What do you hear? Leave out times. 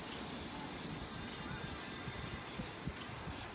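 A steady, high-pitched chorus of insects in the trees.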